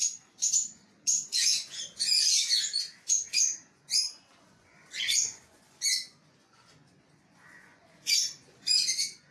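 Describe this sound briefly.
Lovebirds and a cockatiel in an aviary chirping in many short, high-pitched bursts.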